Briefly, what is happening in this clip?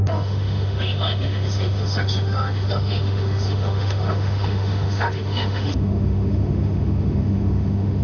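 ATR 72-600 turboprop, its Pratt & Whitney PW127 engines and six-blade propellers droning steadily at a low pitch, heard inside the cabin.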